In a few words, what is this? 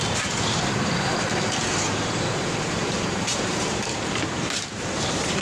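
street ambience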